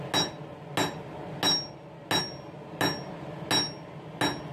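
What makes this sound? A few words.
hammer on anvil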